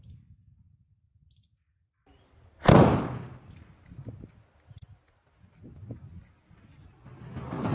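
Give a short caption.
Sutli bomb firecracker explosions.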